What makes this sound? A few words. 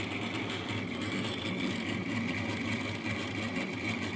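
water meter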